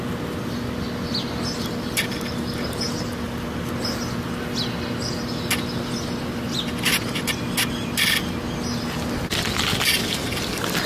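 Crinkling and rustling of a plastic bag with scattered sharp clicks, heavier in the second half, over a steady low hum that stops shortly before the end. Near the end a cat is eating dry cat food off the bag.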